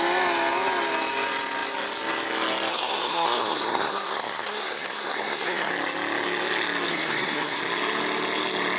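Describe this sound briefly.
Several racing speedboats' engines running hard at high revs, their pitch wavering and shifting as the boats throttle through turns and pass one another.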